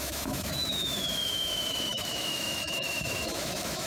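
An anar (fountain firecracker) burning with a steady rushing hiss of spraying sparks. A sharp bang comes about half a second in, and a high whistle falls slightly in pitch for nearly three seconds.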